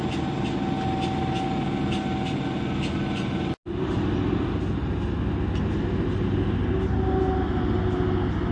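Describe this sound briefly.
Heavy mining haul trucks' diesel engines running steadily as the trucks drive by on a dirt haul road.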